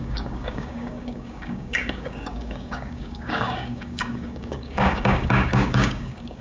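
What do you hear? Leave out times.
A woman coughing and gagging in a staged choking fit.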